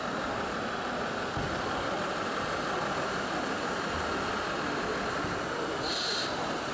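Steady engine sound from a radio-controlled model Scania heavy-haul truck driving slowly, over the even background noise of an exhibition hall, with a short hiss about six seconds in.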